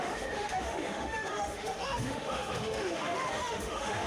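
An outdoor crowd of many people talking at once, a steady babble of overlapping voices with no single clear speaker.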